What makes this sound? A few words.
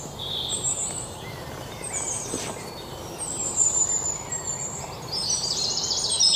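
bird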